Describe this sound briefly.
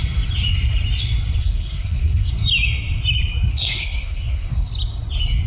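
Several songbirds chirping and singing in a dense run of short chirps.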